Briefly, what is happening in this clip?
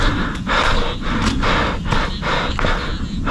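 A runner's heavy breathing while running uphill.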